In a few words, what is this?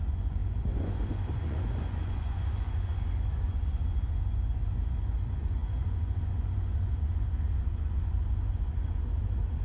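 diesel locomotive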